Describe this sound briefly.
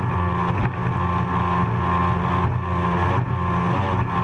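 Offshore racing powerboat's engine running hard at racing speed, heard from on board: a loud, steady engine note whose pitch wavers slightly as the boat runs over the chop.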